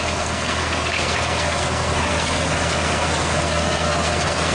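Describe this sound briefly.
New Holland T9.560 tractor's diesel engine pulling under load, with the steady hiss and rattle of a disc harrow working through stubble.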